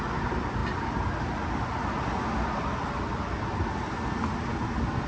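Steady street traffic noise, an even wash of sound with a faint steady tone running through it.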